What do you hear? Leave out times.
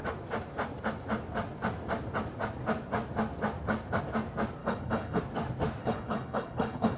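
Narrow-gauge Quarry Hunslet 0-4-0 tank locomotive chuffing steadily, with rapid, regular exhaust beats that grow louder as it approaches.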